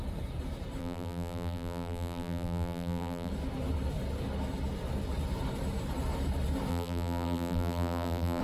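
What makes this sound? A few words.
diesel locomotive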